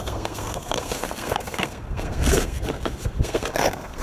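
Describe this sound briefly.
Stiff brown masking paper crackling and crinkling as it is pulled up off the pavement and bunched by hand, in irregular crackles.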